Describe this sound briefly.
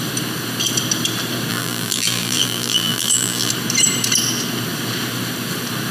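Climbing rope being taken out of a belay device and locking carabiner at a harness belay loop: a few sharp metal clicks and short high clinks over soft rope handling, the belayer coming off belay.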